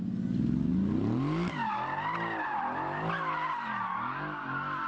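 Mercedes-AMG GT's twin-turbo V8 revving up, then rising and falling as the throttle is worked through a drift, over a steady squeal from the spinning rear tyres. Both cut off sharply near the end.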